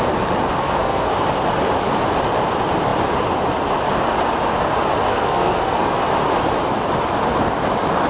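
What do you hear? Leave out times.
Heavy storm surf breaking and washing against a concrete sea wall.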